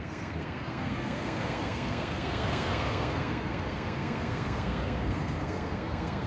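Steady outdoor background noise, an even low rushing with no engine note in it.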